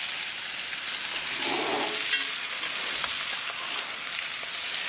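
Two New York strip steaks sizzling in butter and oil in a tilted cast iron skillet as they are basted, a steady frying hiss with a few light clicks.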